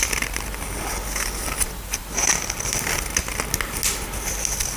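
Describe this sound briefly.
Close-miked ASMR handling of a small figurine: fingers tapping and scratching on it, making a dense, irregular run of small sharp clicks and scratches.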